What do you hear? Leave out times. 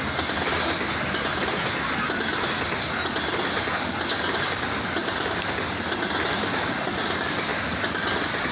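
Coal train hopper cars rolling past close by: a steady, loud rumble of steel wheels on rail, with a few sharp clacks of wheels over rail joints.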